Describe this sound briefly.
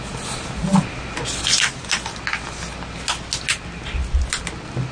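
Hands handling paper on a spiral-bound journal page: scattered light taps and rustles.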